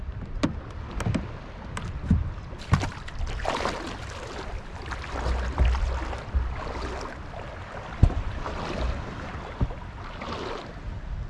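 Water splashing and sloshing around a wooden dugout canoe in shallow water, in several louder surges, with a few sharp knocks against the hull.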